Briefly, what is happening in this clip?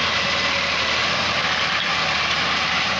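Tractor engine running steadily under load while it pulls a John Deere 2623VT vertical tillage disc through the field, with the noise of the disc gangs working the ground.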